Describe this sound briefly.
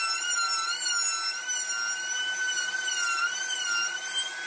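Router table trimming the edge of an MDF speaker box, with a shop vacuum nozzle held at the bit.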